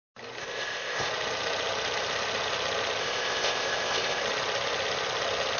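Film projector running: a steady mechanical whir and clatter that starts suddenly about half a second in, with a few sharp clicks, and a short tone near the end.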